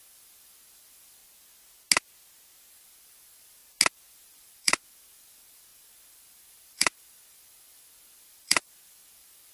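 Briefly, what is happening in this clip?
Computer mouse clicking.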